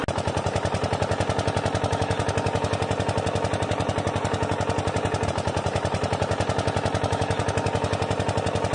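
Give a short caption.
Diesel generator starting.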